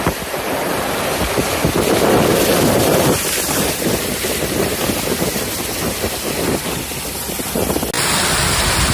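Muddy floodwater rushing across a road, with wind buffeting the microphone. About eight seconds in, the sound changes abruptly to a flash flood pouring down a street.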